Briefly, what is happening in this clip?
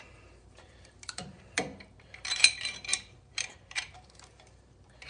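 Ratchet wrench clicking in four bursts as it cranks a caliper piston compressor tool, pushing the pistons of a dual-piston rear brake caliper back into their bores.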